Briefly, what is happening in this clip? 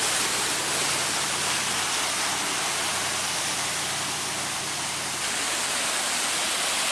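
Range Rover Sport wading through deep, muddy water: a steady rush and splash of water pushed aside by the vehicle.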